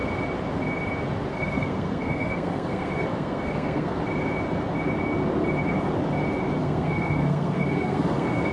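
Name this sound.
reversing alarm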